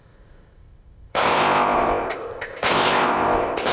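Shadow Systems MR920 Elite 9×19 mm pistol firing three shots, about 1.3 s, 2.8 s and 3.7 s in. Each loud report is followed by a long ringing tail.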